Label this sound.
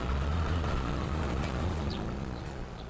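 traffic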